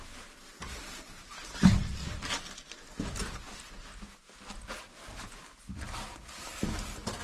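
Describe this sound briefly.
Uneven footsteps, scuffs and knocks close to the microphone, with heavy breathing, as someone moves through a cramped rock-cut underground passage.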